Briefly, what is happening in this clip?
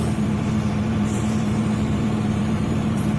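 Steady low engine drone, like a heavy vehicle idling, holding one pitch, with a few faint light clicks over it.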